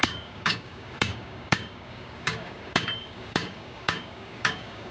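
Steel hand hammer striking the wheel-bearing end of a rear axle held in a vise, about ten blows at roughly two a second, each with a short metallic ring. The old axle bearing is being knocked off after its retaining collar was cut with a cutting disc rather than heated.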